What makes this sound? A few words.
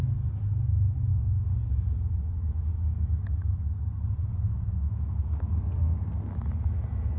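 truck engine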